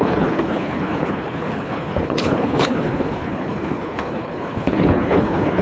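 Distant aerial fireworks shells going off as several sharp bangs at irregular intervals, the first about two seconds in, over a steady background noise.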